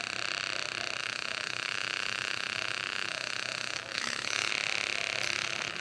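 A handheld USB rechargeable milk frother's small motor and whisk spin freely in the air with a steady high whine. The whine dips briefly about three and a half seconds in, picks up again, and cuts off suddenly shortly before the end.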